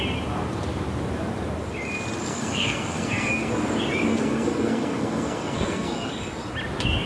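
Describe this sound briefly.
Backyard songbirds singing and calling: a rapid buzzy trill comes several times.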